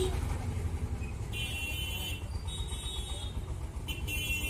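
Road traffic at a railway level crossing: motorcycle and scooter engines running. Over it come three shrill, buzzing bursts; the last, beginning near the end, is the longest and loudest.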